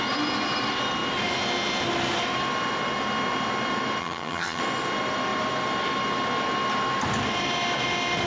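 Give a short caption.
Robotic tube-bending cell running: a Yaskawa robot arm and a SOCO multi-radius tube bender give a steady machine hum with several whining tones.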